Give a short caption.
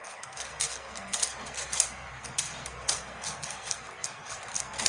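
MF5S 5x5 plastic speed cube being turned by hand during a solve: rapid, irregular clicking and clacking as its layers snap round.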